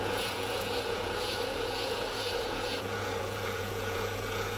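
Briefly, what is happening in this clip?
Drill press running and boring a large hole into a plywood block with a Forstner-type bit: a steady motor hum under a rasping cutting noise.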